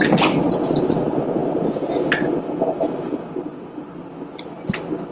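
Water dripping and squishing as hands squeeze and open up wet raw Pygora goat fiber in a wash bin, growing quieter toward the end, with one sharp tick about four and a half seconds in.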